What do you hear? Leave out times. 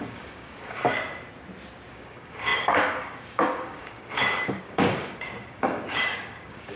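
Gym weights clanking: about ten metal knocks and clinks at irregular intervals, some with a short ringing note.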